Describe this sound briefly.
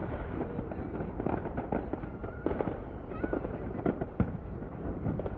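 Fireworks display: a continuous run of shell bursts, booms and crackling.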